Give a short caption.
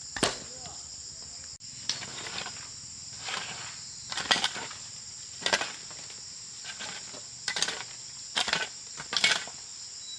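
Steady high-pitched insect chorus of crickets or cicadas.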